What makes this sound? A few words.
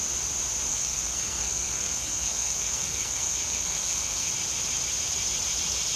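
insects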